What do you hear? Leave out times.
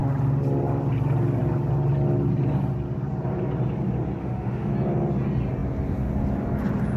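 Piston engines of several small propeller airplanes flying overhead in formation.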